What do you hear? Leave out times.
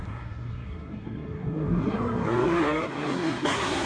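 Cars accelerating hard one after another, engines revving up with the pitch climbing and dropping back at each gear change.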